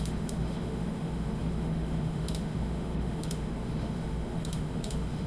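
Computer mouse buttons clicking: about eight faint, sharp clicks at irregular intervals, a few close together near the start, over a faint low hum.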